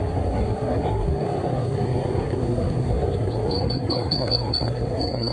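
Automatic scooter riding along, its engine running steadily under heavy wind rush on the camera's microphone. About three seconds in, a quick series of short high chirps, three or four a second, runs for about two seconds.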